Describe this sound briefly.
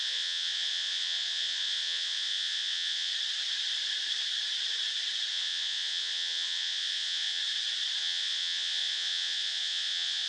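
Steady, unbroken insect chorus: a continuous high-pitched drone that neither rises nor falls.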